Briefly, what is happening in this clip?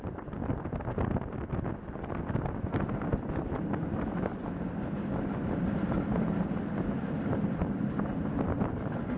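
Tram running on its rails, heard from inside the car: a steady rumble of wheels and running gear with many small knocks.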